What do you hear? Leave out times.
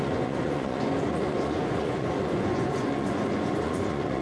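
Steady, loud mechanical drone of the room's air extraction ventilation, with a few steady tones in it and the odd faint click.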